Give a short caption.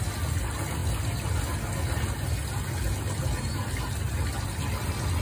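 Steady low rumble with a faint wash of running water from the otter pool.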